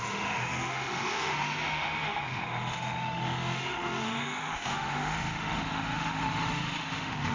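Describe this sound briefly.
Holden Commodore ute doing a burnout: the engine is held at high revs, rising and falling, while the rear tyres spin and screech on the pad.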